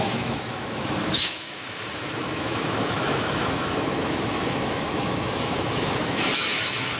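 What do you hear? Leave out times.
Loud, steady clattering machinery din of a forging shop pressing hot steel plough-disc blanks. It is broken by three sharp metal bangs.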